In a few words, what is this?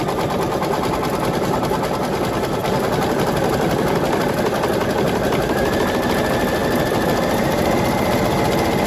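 embroidery machine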